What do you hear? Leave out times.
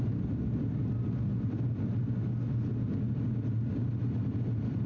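Cabin drone of an ATR 42-600's twin turboprop engines and propellers at takeoff and climb power, heard from inside the cabin: a steady, loud low hum that does not change.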